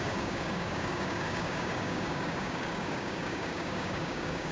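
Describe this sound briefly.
Train of enclosed autorack cars rolling past close by: a steady noise of steel wheels on rail.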